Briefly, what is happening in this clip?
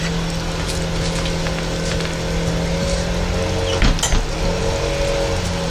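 Small engine of lawn power equipment running steadily, its pitch wavering a little.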